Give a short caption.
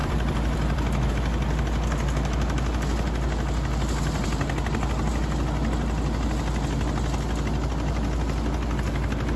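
The engine of a self-propelled grass-cutting tractor runs steadily under load while its cutter and blower chop standing grass and blow it into the trailer cage.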